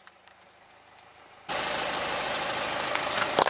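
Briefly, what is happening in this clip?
Plastic toys, such as toy trucks and small hollow plastic balls, cracking and crunching under a slowly rolling car tyre, over a car engine's steady hum.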